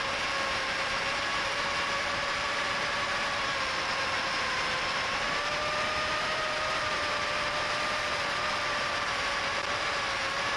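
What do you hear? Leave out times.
Micro FPV quadcopter's HGLRC 1104 7500kv brushless motors spinning Gemfan 3018 props, heard from the onboard camera: a steady whine that wavers slightly in pitch with throttle, over a hiss of propwash and air.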